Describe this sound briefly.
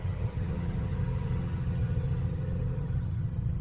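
Ford GT's twin-turbo V6 running through a straight-through X-pipe rear exhaust section.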